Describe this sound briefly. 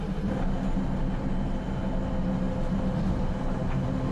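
Inside a moving trolleybus: the electric drive hums steadily.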